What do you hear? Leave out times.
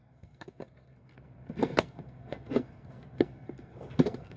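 Irregular clicks, knocks and clacks of a thin metal tool prying at a hard plastic retail security case, the plastic lid and case rattling as it is worked open.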